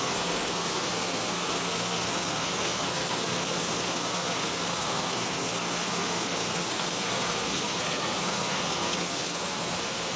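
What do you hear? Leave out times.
Steady rainfall, an even unbroken hiss of rain with no thunder, plus a faint steady low tone underneath.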